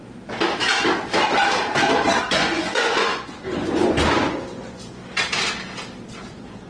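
Pots and pans clattering as a dark frying pan is pulled out from a low cupboard, then set down on the electric coil stovetop with a heavier thump about three and a half seconds in. A few small clicks follow.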